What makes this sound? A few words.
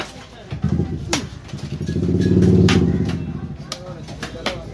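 vehicle engine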